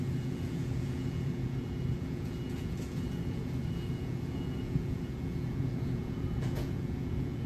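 Steady low hum and rumble of convenience-store background noise, with a faint high tone pulsing on and off during the first half and a single soft click about five seconds in.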